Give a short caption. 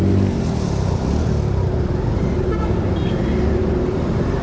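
Motorcycle engine running at low speed as the bike rides through floodwater, its note wavering up and down over a steady rushing noise of water and wind.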